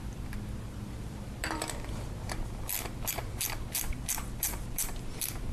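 Ratchet wrench with a 12 mm socket clicking in a steady rhythm, about three or four clicks a second, as it tightens a dirt bike wheel's rim lock nut. A short metal rattle comes just before the clicking starts.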